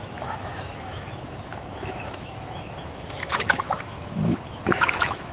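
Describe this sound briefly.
Hands working in a waterlogged mud hole: faint wet squelching and small splashes of mud and water.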